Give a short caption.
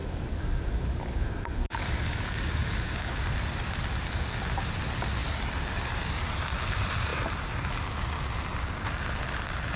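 Lamb steaks and leek slices sizzling on the hot plate of a small wood-burning hobo stove: a steady hiss over a low rumble.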